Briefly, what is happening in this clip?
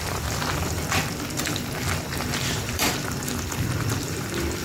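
A ladle stirring noodle soup in a wok, with the broth simmering and hissing steadily.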